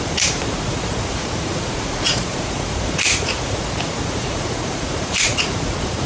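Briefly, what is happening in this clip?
Hair-cutting scissors snipping through strands of curly hair: about eight short, sharp snips at irregular intervals.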